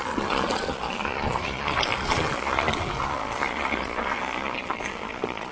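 Mountain bike riding over rocky, gravelly singletrack: tyres crunching on loose stones and the bike rattling, with many sharp clicks and knocks, over a low rumble of wind on the camera microphone.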